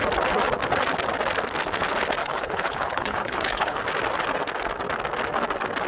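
Steady rushing noise of wind on the microphone and the sea washing along the hull of a bulk carrier under way, with a fine crackle throughout.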